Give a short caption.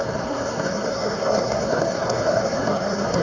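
Milling machine running under power table feed, its half-inch four-flute high-speed steel end mill cutting a slot in mild steel at about 12 5/8 inches per minute. A steady mechanical running sound with faint ticks throughout.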